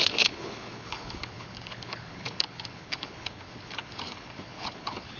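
Scattered faint clicks and brief rustles of a braided rope being handled and pulled through a small plastic jam cleat on a plastic hull.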